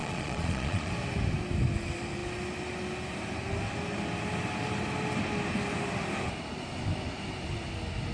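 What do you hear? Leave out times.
Diesel engine of a heavy goods truck overloaded with marble stone, working steadily under load on a rough dirt mountain track, its note rising and falling gently.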